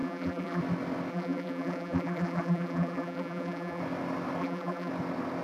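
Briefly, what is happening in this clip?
Steady room hum and hiss, like a fan or appliance running.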